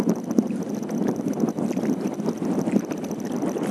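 Wind on the microphone over small waves lapping on open water: a steady low rushing with many small slaps and ticks.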